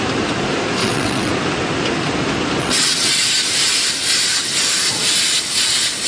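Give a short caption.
A rotary PET bottle rinsing-filling-capping machine running, a steady mechanical clatter with light clicks of bottles and parts.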